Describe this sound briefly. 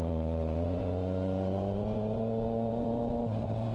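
Yamaha MT-09's three-cylinder engine pulling steadily up through the revs under acceleration.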